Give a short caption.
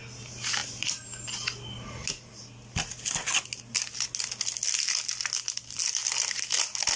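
Yu-Gi-Oh trading cards being slid off a hand-held stack one at a time, with papery swishes and sharp little clicks as card rubs over card, busier in two stretches.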